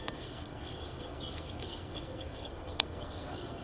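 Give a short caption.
Outdoor ambience of birds calling.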